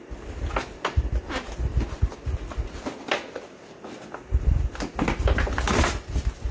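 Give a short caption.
Paper moisture barrier being peeled off the inside of a car door, crackling and rustling irregularly as it pulls free of the sticky factory tape.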